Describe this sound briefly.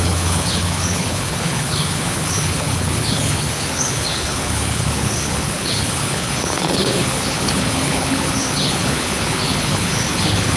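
Outdoor ambience.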